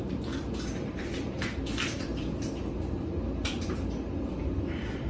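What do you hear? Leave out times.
Brown paper mailer envelope being handled and torn open.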